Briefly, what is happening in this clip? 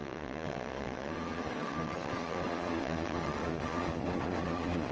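JR West KiHa 47 diesel railcars pulling into the platform and slowing to a stop, with the diesel engines and the wheels on the rails rumbling and growing louder as the cars pass close.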